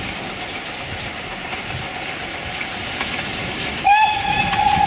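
Steam locomotive whistle sounding about four seconds in: one steady note, loudest as it starts and then held, over a faint background of the train running.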